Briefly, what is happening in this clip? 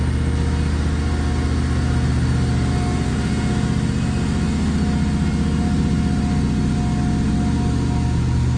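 Diesel engine of a VolkerRail MATISA B45 UE track tamper running steadily as the machine rolls slowly past and draws away.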